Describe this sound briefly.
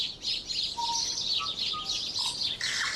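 Birds chirping: a dense, continuous chatter of high chirps, with a few short, lower whistled notes scattered through it.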